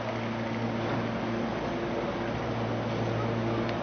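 Meitetsu 300 series electric train standing at a platform, its onboard equipment giving a steady low hum with several even overtones. A faint click comes near the end.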